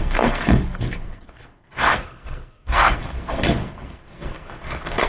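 Sealed Bowman's Best baseball card boxes being unwrapped, set down and opened by hand: a run of short, irregular scrapes, taps and tearing of cardboard and shrink wrap, with brief pauses between.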